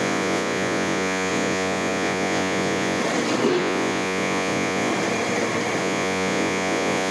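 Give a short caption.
Hot oil sizzling steadily in iron kadais as pieces of chicken deep-fry, a continuous frying hiss with a few faint ticks.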